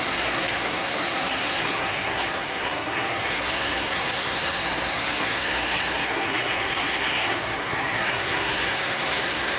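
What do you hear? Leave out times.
Electric drive motor and gears of a radio-controlled metal Tonka dump truck whirring steadily as it drives over loose dirt.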